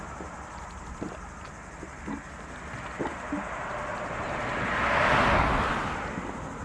Entrelacs, France - côté lac
Glouglous dans des cavités de la berge en rochers et ciment. Véhicules de passage sur la RD991, avion. Bateaux sur le lac.
France métropolitaine, France, 22 July 2022, 12:35